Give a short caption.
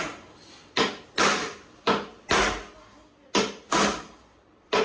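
Hammer knocking on flat-pack cabinet panels.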